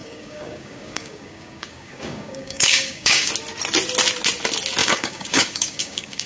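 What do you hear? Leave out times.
A label being peeled and torn off a small glass bottle.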